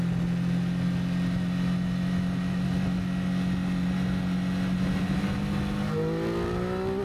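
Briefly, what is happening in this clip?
Triumph Street Triple 765 Moto2 Edition's three-cylinder engine heard from the rider's seat, unsilenced 'raw' sound, while riding.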